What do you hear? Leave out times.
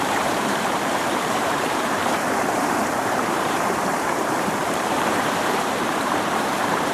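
Shallow rocky river rushing over stones and through riffles: a steady, even rush of flowing water.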